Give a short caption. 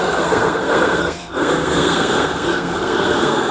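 Propane roofing torch burning with a steady rushing noise as its flame heats the roofing membrane being pressed down over a copper vent-pipe flashing.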